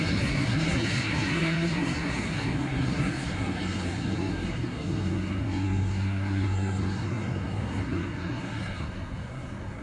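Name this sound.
diesel locomotive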